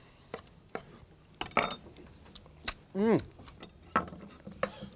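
Chef's knife chopping grilled chicken on a wooden cutting board: a scatter of sharp, irregular knocks of the blade on the board, a few close together about one and a half seconds in.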